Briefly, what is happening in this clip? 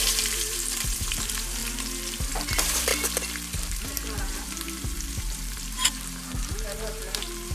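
Shallots, green chillies and whole spices sizzling in sesame oil in a stainless steel pressure cooker, with a metal spoon stirring and scraping against the pot.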